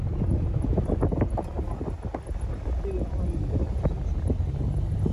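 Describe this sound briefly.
Steady engine drone and rough road rumble from inside a car driving over a dirt steppe track with the window open, with people's voices calling out briefly a few times.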